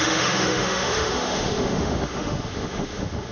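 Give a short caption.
Twin piston-propeller Britten-Norman Islander passing low overhead.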